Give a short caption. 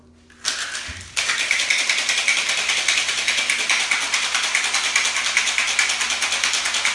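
A whiskey sour being shaken with ice in a stainless steel three-piece cocktail shaker.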